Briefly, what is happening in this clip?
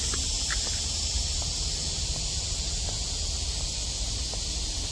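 Steady high-pitched insect chorus, an unbroken hiss that holds even throughout.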